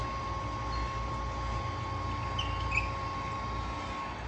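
Wort recirculation pump running with a steady low hum and a thin steady whine, with a few short, faint high chirps about three seconds in.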